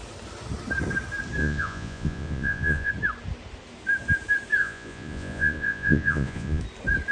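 A high whistled phrase, three or four quick notes on one pitch ending in a falling slur, repeated five times about every one and a half seconds. Wind gusts buffet the microphone underneath.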